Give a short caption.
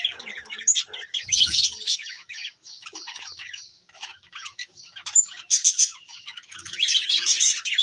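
A flock of budgerigars chattering, many high-pitched chirps and warbles overlapping without pause, swelling into louder spells, with a few soft low thumps.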